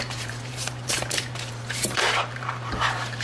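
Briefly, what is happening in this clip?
Tarot cards being shuffled by hand: a quick run of flicks and clicks, with two louder snaps as the cards are squared and set down on a cloth-covered table.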